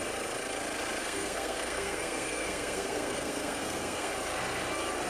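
Eurocopter EC135 air ambulance helicopter lifting off into a hover: steady rotor noise with an even, high turbine whine over it.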